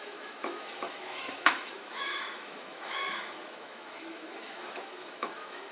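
A crow cawing three times in short calls, with a sharp click about one and a half seconds in and a few lighter taps around it.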